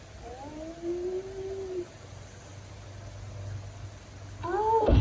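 Two meowing cries: a drawn-out one about half a second in that rises and falls, and a shorter rising one near the end. Right after the second comes a sudden loud burst of noise that fades within about half a second.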